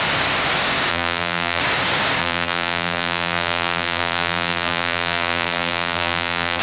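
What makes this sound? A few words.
rain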